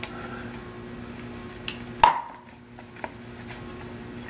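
Caulking gun clicking as its trigger is worked to push urethane adhesive out of the tube, with one loud, sharp metallic clack about two seconds in.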